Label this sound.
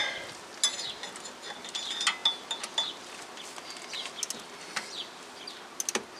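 ratchet wrench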